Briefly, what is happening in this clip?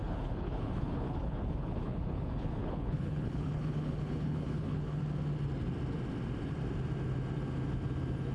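Road and engine noise inside a pickup truck's cab at highway speed, towing a loaded trailer: a steady drone of tyres and engine with a low hum.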